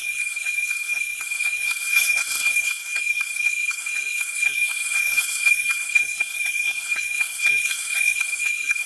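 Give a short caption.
NOAA 19 weather satellite's APT image signal received by an RTL-SDR on 137.1 MHz.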